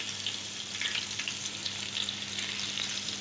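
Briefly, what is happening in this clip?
Chicken gola kababs sizzling in oil and lemon juice on a hot sizzler pan: a steady hiss with fine crackles.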